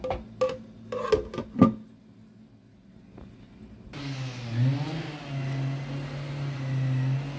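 A few knocks and clinks of a wooden spoon against the cooking pot, then about four seconds in, a steady engine drone starts and keeps running: motorised machinery from garden work outside, rising briefly in pitch as it gets going.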